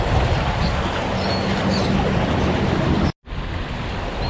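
Wind on the microphone over sea water washing against jetty rocks, a steady rushing noise, with a few short, faint, high chirps from birds. The sound cuts out for an instant a little over three seconds in.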